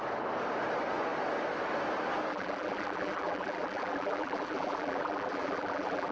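Class 47 diesel locomotive's Sulzer twelve-cylinder engine idling steadily while the locomotive stands still.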